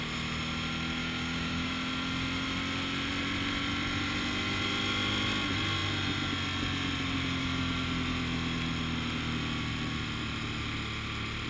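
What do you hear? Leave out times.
A road vehicle's engine and road noise while driving.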